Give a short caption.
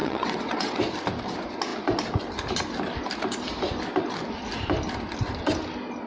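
Wire whisk beating thick semolina batter in a stainless steel bowl.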